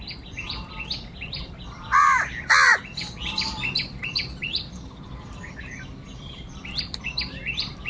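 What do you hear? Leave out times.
House crows cawing at intervals, a dozen or so harsh caws, some single and some in quick pairs or runs, over a constant fast, high chirping of small birds.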